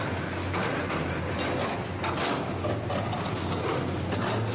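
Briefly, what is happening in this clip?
Komatsu PC210 hydraulic excavators' diesel engines running steadily while a bucket breaks into a brick house, with the irregular crunch and clatter of breaking masonry and falling rubble.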